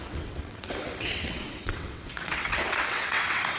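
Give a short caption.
Irregular sharp thuds and knocks ringing in a large gym hall from foot-shuttlecock (lábtoll-labda) play: kicks, footfalls and the shuttlecock landing.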